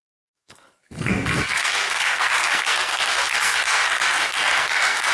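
Audience applauding, starting about half a second in after a moment of dead silence and holding steady.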